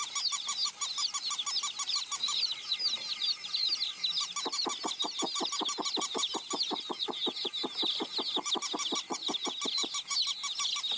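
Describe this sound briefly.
A flock of baby chicks peeping continuously, many high downward-sliding cheeps overlapping.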